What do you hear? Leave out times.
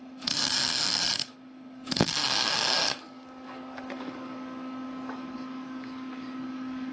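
MIG welder arc crackling on thin car-body sheet metal in separate bursts.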